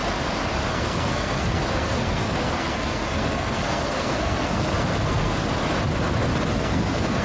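Surf breaking and washing up the beach, a steady rushing noise.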